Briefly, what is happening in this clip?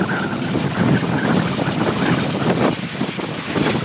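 Skis sliding and scraping over packed snow, with wind blowing on the microphone.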